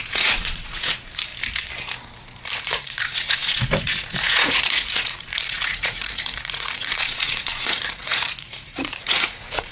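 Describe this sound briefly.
2020 Topps Big League Baseball card packs being torn open, their wrappers crinkling and crackling steadily.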